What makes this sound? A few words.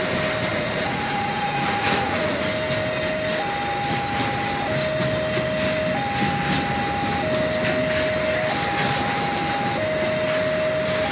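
level crossing alarm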